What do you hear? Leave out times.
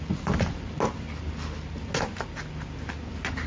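Kittens moving about in a cardboard box: scattered light knocks and scratches of paws on cardboard.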